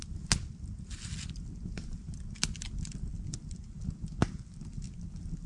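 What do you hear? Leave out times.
Campfire crackling: irregular sharp pops and snaps over a steady low rumble.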